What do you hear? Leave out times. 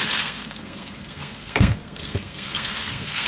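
Bubble wrap rustling and crinkling as it is handled and pulled away from a radio chassis.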